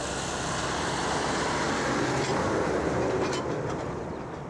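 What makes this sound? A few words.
jet airliner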